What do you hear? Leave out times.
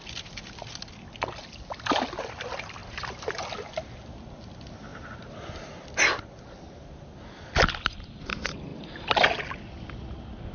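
Short splashes and sloshes of water, about six of them, from a hooked fish thrashing at the surface as it is played in to a landing net.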